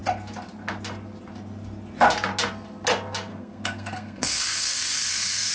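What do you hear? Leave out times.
A few metallic clinks from handling the fittings on top of a stainless steel homebrew keg.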